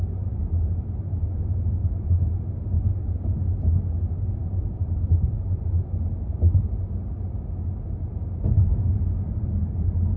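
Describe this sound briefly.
Steady road noise heard inside a moving car's cabin: tyres and engine make an even low drone at highway speed.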